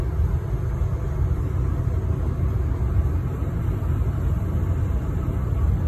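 Steady low road rumble inside the cabin of a vehicle driving on a highway: tyre and engine noise heard from the driver's seat.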